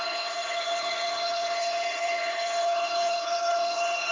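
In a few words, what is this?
router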